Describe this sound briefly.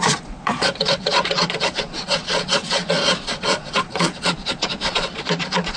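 Hand chisel paring thin shavings from a wooden trim strip, in quick repeated scraping strokes with a few short pauses.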